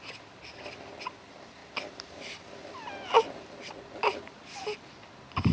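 A newborn baby's small squeaks, grunts and mouth clicks, with a short gliding squeal about three and a half seconds in and a brief louder fussy cry near the end.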